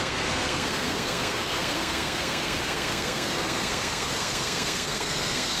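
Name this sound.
stream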